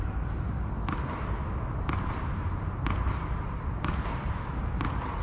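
Tennis ball tapped repeatedly on a racket's strings, one light tap about every second, five in a row, over a steady low rumble.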